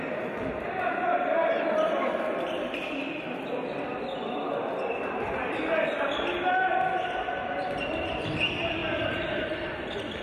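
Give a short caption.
Handball bouncing and being played on a wooden sports-hall floor, with voices calling out and echoing in the hall.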